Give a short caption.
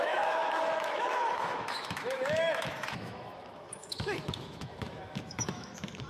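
Live basketball game sound in a gym: the ball bouncing on a hardwood floor and sneakers squeaking in short sharp chirps as players cut, with the room echoing.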